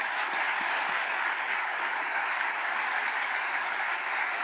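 Church congregation applauding together, a steady, dense clapping that holds at an even level.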